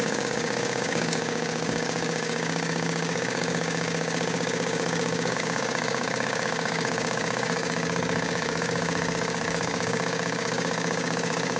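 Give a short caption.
Small DC motor switched on, starting abruptly and running steadily as it drives a syringe air pump with a fast, even mechanical rhythm, pumping air through a petrol bottle to feed a burner.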